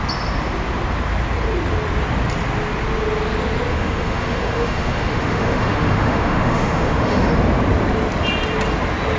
San Martin, Tacna, Peru - A man waiting
Crossing the border between Chile and Peru by night, arriving early in Tacna. Passing my time at the square in front of the church, recording the morning - a city waking up. A man talking and waiting.